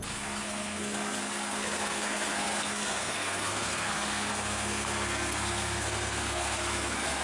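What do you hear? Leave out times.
Steady rush of running water in an indoor swimming pool.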